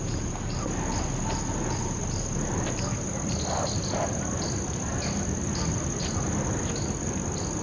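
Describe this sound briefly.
Insects trilling in the grass and trees.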